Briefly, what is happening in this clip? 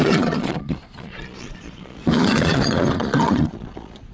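Glass bottles, plastic bottles and cans knocking and clinking against each other as they are rummaged through and lifted out of a plastic curbside recycling bin. The clatter comes in irregular bursts with short pauses between handfuls.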